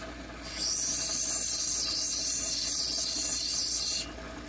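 Lapidary cabbing machine running steadily while an agate cabochon on a dop stick is ground against one of its wheels. A hissing grind starts about a second in and stops near the end, as the stone is pressed to the wheel and lifted off.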